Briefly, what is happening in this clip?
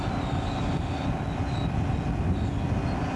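Diesel engine of a piggyback trailer-lift crane running steadily while it hoists a highway trailer over a flatcar.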